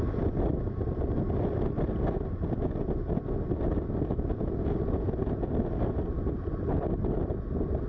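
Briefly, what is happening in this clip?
Wind rushing over a helmet-camera microphone on a moving motorcycle, with the bike's engine and road noise underneath.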